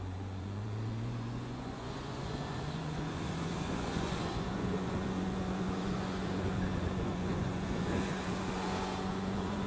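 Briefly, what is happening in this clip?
Suzuki Bandit 650's inline-four engine under way.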